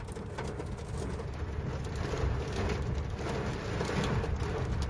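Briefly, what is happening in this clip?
Heavy rain beating on a moving car's windscreen and roof, heard from inside the cabin, growing steadily louder, over a low road rumble.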